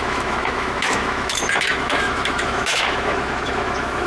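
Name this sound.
chain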